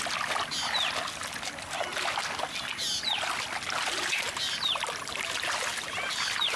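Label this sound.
water splashing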